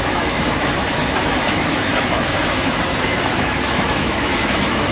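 Steady low roar of a gas burner under a large stall wok heating oil.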